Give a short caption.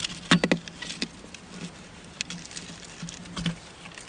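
Light handling noises: scattered clicks, taps and scuffs of a large drawing-tablet display and its cables being moved about on a cloth-covered desk.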